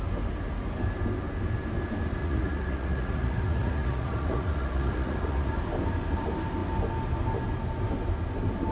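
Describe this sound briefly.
A TGV Duplex double-deck high-speed trainset rolling past.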